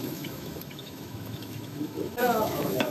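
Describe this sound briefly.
Lamb chop sizzling on a hot dome-shaped grill plate: a steady hiss.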